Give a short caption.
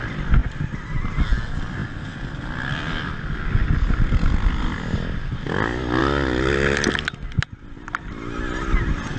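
On board an electric KTM Freeride-E dirt bike racing among petrol motocross bikes: wind and rumble from riding over rough ground.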